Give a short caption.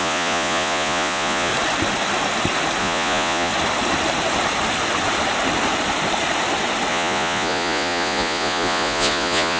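Shallow rocky jungle stream running over stones, a steady rush of water.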